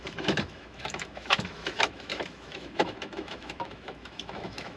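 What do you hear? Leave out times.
Irregular clicks, knocks and rubbing of plastic as a Kenwood double-DIN head unit in its plastic dash kit is worked into a truck's dash opening.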